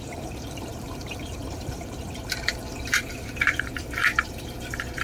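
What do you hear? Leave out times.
A few faint, light clicks and taps over quiet room tone as crochet tools are handled: the hook is set down and a tape measure is laid across the crocheted crown.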